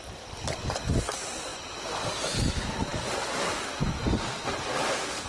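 Wind noise on the microphone, with a few sharp knocks about half a second in and dull thumps a little after three and a half seconds in, as a heavy chunk of concrete with a metal bolt, caught on a neodymium magnet, is hauled onto a concrete wall and handled there.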